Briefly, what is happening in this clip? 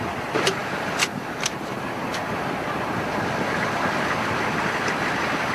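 Single rifle shots cracking out over the steady running noise of a Humvee.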